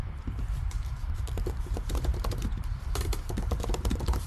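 Typing on a computer keyboard: a run of quick key clicks, sparse at first and then coming thick and fast over the last couple of seconds.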